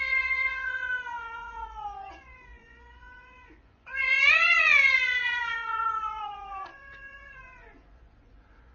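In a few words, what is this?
cat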